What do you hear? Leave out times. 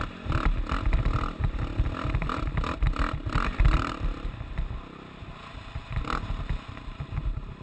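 Off-road vehicle engine running under way, with heavy wind buffeting on the helmet-mounted camera.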